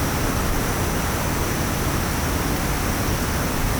Roche Merveilleuse, Réunion - CHANT DU ZOISEAU-LA-VIERGE
CHANT DU Z'OISEAU-LA-VIERGE terpsiphone de bourbon, ce chant est assez rare, il faut des heures d'enregistrement pour en avoir un
Grand Merci au virus COVID-19 pour avoir permis ce silence pour profiter de ces chants d'oiseaux pas encore totalement disparus, avec l'arrêt du tourisme par hélicoptère!
La Réunion, France, 1 April 2020